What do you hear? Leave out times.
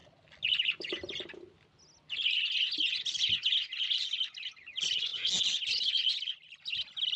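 Newborn budgerigar chicks cheeping rapidly while the hen budgie feeds them: high, thin begging calls in long runs broken by short pauses.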